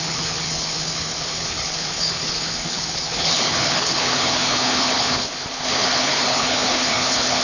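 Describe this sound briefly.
Sawmill machinery running: a steady hissing, humming noise from the headrig band saw and powered conveyor rollers. Its pitch and level shift abruptly several times.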